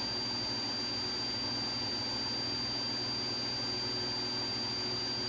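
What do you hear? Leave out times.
Steady faint hiss with a thin, constant high-pitched whine. This is electrical noise on the audio line, with no engine or voices heard through it.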